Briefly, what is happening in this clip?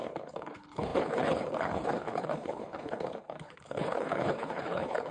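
Loud rustling and crackling of a cotton shirt brushing and rubbing against the phone's microphone, with two brief lulls.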